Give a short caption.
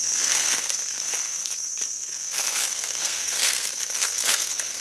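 Insects droning steadily at a high pitch, with dry fallen leaves crunching and crackling underfoot at irregular intervals.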